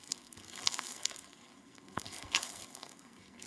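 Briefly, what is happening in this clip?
A spatula stirring and folding thick, wet carrot cake batter in a glass bowl.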